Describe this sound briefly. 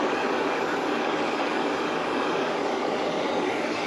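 Gas blowtorch flame burning with a loud, steady hiss while heating a copper pipe elbow joint for soldering; it shuts off abruptly.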